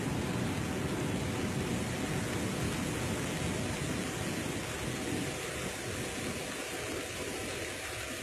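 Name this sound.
river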